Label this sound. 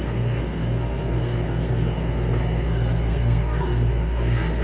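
hum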